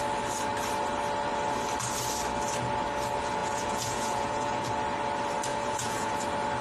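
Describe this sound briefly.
Long fingernails digging into a hard green apple: a handful of faint, sharp crunching clicks.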